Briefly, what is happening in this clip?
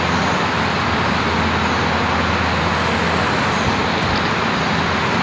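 Steady background noise.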